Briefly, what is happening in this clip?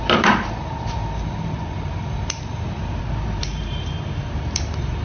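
Bonsai scissors snipping leaves off a small ficus bonsai.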